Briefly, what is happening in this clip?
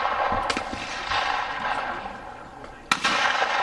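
Shotguns firing at clay targets in a trap squad.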